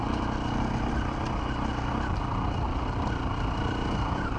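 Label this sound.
dirt bike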